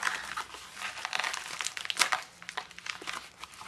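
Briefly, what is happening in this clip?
Plastic bubble mailer crinkling and rustling as it is handled and its contents are pulled out.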